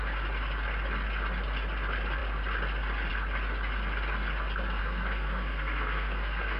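Steady hiss with a low electrical hum from a security camera's built-in microphone, with no distinct event standing out.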